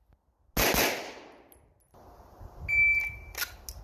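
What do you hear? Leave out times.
Ported CZ Shadow 2 9mm pistol firing.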